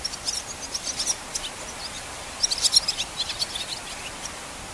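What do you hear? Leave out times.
Steady gentle wash of small waves on a calm sea, with small birds chirping in short clusters over it.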